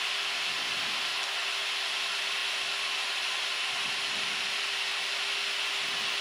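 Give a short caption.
Steady rush of air noise on the flight deck of a Gulfstream G-IV jet in the climb, an even hiss with a faint steady hum beneath it.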